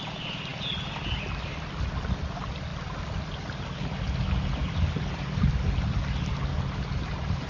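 Jeep Cherokee XJ's engine running low and slow as the Jeep crawls over river boulders, growing louder, with a single knock from the rocks or suspension a little before five and a half seconds in. Birds chirp briefly at the start, over a faint trickle of water.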